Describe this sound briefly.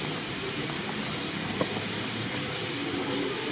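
Steady, even rushing hiss of outdoor ambience, with faint distant voices and a few small ticks underneath.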